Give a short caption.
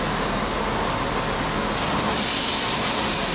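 Diesel train at a station platform over a steady background hiss.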